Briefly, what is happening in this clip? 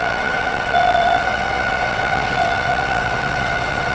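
Small diesel shunting locomotive moving a string of cement tank wagons slowly, its engine running under steady high-pitched tones.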